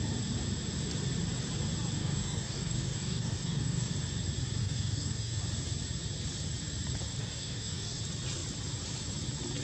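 Steady high-pitched insect drone over a continuous low rumble, with a couple of faint ticks near the end.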